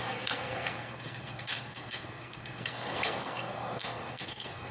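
Irregular sharp clicks and light metallic taps from hand tools and parts being handled, a couple of them ringing briefly near the end.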